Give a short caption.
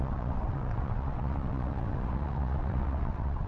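Steady road noise of a car being driven through city traffic: a continuous low rumble of engine and tyres.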